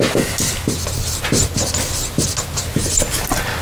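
Marker writing on a whiteboard: a run of short, irregular scratches and taps as the strokes of words are drawn.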